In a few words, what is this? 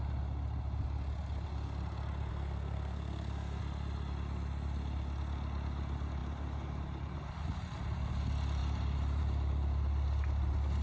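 propeller airplane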